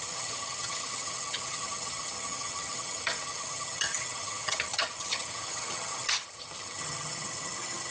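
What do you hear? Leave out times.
Wire whisk beating pancake batter in a plastic bowl.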